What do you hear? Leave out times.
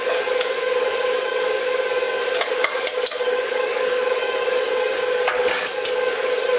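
Stand mixer motor running steadily at one constant pitch while beating pound cake batter as flour and buttermilk are worked in, with a few light clicks along the way.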